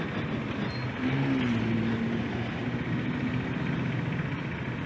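Road and engine noise from riding a Bajaj Dominar 400 motorcycle in traffic. About a second in an engine note swells and holds steady for a couple of seconds before settling back.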